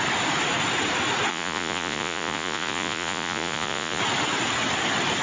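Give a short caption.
Loud, steady rush of river water tumbling over rocks in small rapids and cascades.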